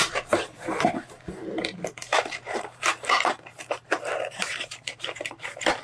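Cardboard packaging and paper cards being handled and folded open. Irregular rustles, scrapes and clicks, with sharper snaps just after the start, about three seconds in, and at the end.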